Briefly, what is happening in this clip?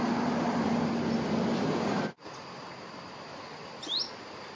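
A squirrel calling.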